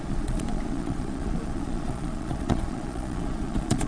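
A few sharp clicks of a computer keyboard being typed on, over a steady low rumble and hum of background noise.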